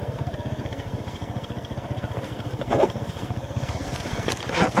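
Motorcycle engine running, a steady fast low thrum. Two short louder noises break in, about three and five seconds in.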